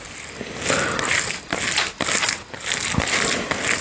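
Fingers mixing and squeezing rice with curry on a plate: faint, irregular squishing and crackling with small clicks.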